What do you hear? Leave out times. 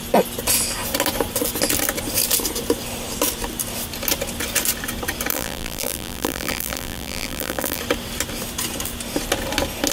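Loose Lego bricks clicking and clattering faintly as hands sort through a pile of pieces on a wooden table.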